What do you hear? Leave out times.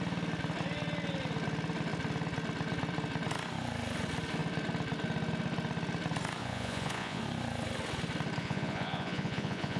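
The minibike's 225 cc single-cylinder engine running on the stand.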